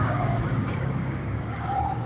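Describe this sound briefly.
Low, uneven rumble of a car engine running, with faint voices in the background.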